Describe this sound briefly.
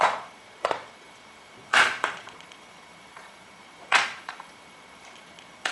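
Clips of a Dell XPS 15's aluminium base cover snapping loose as a plastic pry tool works along its edge.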